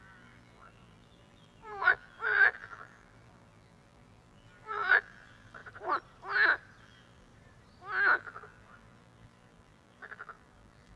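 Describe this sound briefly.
Water frogs croaking in a pond chorus: short croaks, often two in quick succession.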